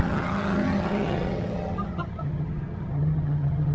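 Nissan 350Z HR's VQ35HR V6 through a full titanium Tomei exhaust, heard from inside the cabin. It runs loud under steady throttle for about two seconds, drops off, then climbs again and settles into a lower steady note.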